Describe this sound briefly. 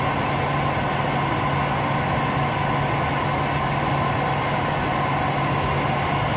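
World Dryer Airstyle model RB wall-mounted hair dryer running: its blower motor gives a steady low hum over a steady rush of air.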